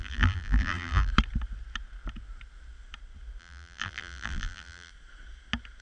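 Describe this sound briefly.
Snowboard riding through deep powder, heard through a GoPro on a handheld pole.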